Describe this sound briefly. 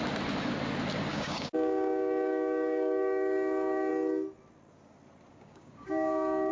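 Rolling rumble of riding a small-gauge train along its track, cut off suddenly.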